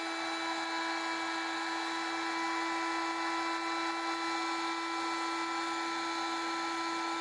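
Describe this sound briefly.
Electric heat gun running steadily: its fan motor gives a constant whine over a rush of blown hot air as it shrinks heat-shrink tubing.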